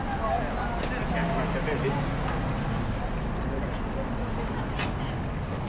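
City street ambience: a steady rumble of traffic with passersby talking, and a sharp click about four and a half seconds in.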